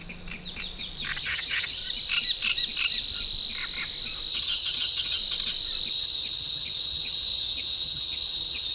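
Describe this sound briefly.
Field ambience of chirping insects.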